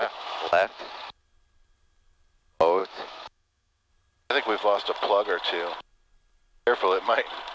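Voices through an aircraft headset audio feed, in short phrases that cut off abruptly to silence between them.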